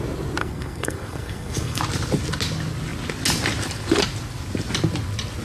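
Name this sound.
crunching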